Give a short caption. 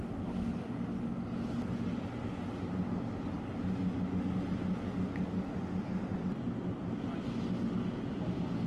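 Engines of fast military assault boats running at speed, a steady droning hum over the rush of their wake.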